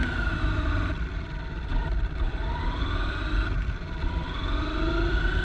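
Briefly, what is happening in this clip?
Electric drive motor of a 1/10-scale autonomous race car whining, its pitch rising and falling again and again as the car speeds up and slows through the laps, over a steady low rumble. Two sharp knocks come along the way.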